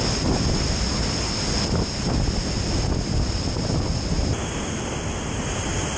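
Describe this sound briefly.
Loud, steady roar of a waterfall and whitewater right at a kayak-mounted action camera.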